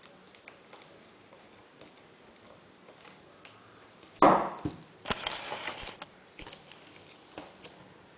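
Plastic RC helicopter frame parts and servos handled on a wooden table: scattered light clicks, a sharp knock about four seconds in, then about a second of scraping and rattling, and a few more clicks near the end.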